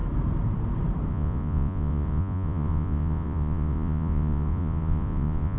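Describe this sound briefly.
Steady road and drivetrain noise of a 2022 Mercedes-Benz C 220 d estate with its 2.0-litre four-cylinder diesel cruising at an even speed, mostly a low rumble that neither rises nor falls.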